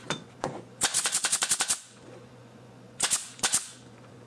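CO2-powered Central Pneumatic 23-gauge pin nailer dry-fired without nails, each shot a sharp pop. Two single shots, then a rapid string of about ten in under a second, then a few more single shots.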